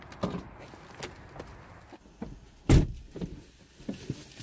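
A Mini Cooper convertible's door being opened with a few light clicks, then pulled shut with a heavy thump about two and a half seconds in, followed by small knocks as the driver settles into the seat.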